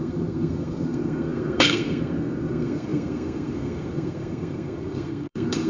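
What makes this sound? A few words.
hammer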